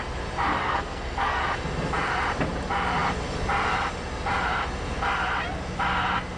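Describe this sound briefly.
Diesel engine of a motor grader running steadily.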